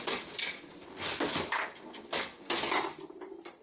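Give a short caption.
Foosball game in play.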